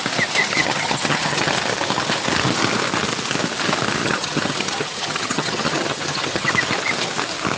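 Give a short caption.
Steady rain pattering, a dense crackle of drops.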